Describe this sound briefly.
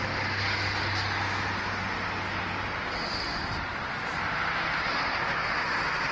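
Steady wash of road traffic noise, swelling and easing slowly, with no single sound standing out.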